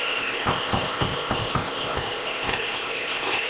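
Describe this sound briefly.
Electric hand mixer running steadily at one speed, its beaters creaming butter and sugar in a glass bowl, with scattered light clicks and knocks.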